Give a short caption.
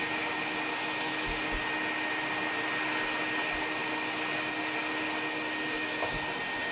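Filter Queen canister vacuum cleaner running steadily, an even motor drone with a steady high whine over it, and a couple of sharp knocks as the hose nozzle bumps about.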